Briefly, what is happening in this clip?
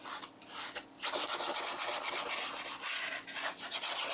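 A stiff bristle brush scrubbing oil paint onto textured canvas.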